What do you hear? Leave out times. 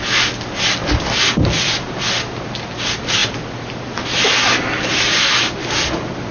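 A hand rubbing and pressing a sheet of backing board down onto glued foam core: a string of short, irregular swishes.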